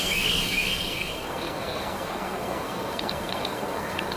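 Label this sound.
songbird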